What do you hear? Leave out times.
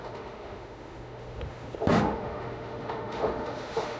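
Storm Sun Storm bowling ball thrown down a lane.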